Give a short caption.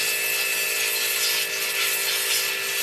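Pressure washer running steadily with its motor and pump, spraying water through the wand.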